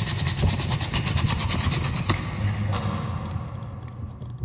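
Socket ratchet clicking rapidly and evenly, about ten clicks a second for some three seconds, as it spins a nut down onto a bolt of an aircraft tailwheel split rim. The clicking then stops and gives way to quieter handling of the rim.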